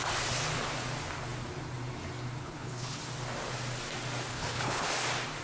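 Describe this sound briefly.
1973 Kone Asea Graham traction elevator, modernised, travelling in its shaft: a steady low hum from the machinery.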